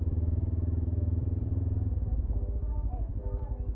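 Suzuki GS500E's air-cooled parallel-twin engine running steadily at low riding speed, its note easing and getting quieter about two seconds in.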